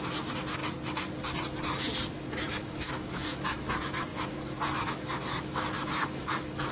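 Felt-tip marker writing on lined notebook paper: faint, quick scratching strokes, one after another, over a low steady hum.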